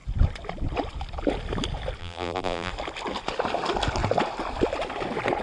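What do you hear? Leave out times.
Water splashing and gurgling with small irregular splashes and clicks.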